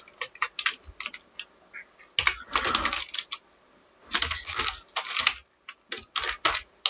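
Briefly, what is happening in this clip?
Typing on a computer keyboard: irregular runs of keystrokes with short pauses between them.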